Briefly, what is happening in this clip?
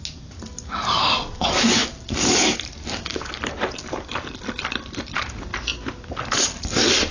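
Close-miked eating of spicy cheese-coated fire noodles wrapped in a fried egg.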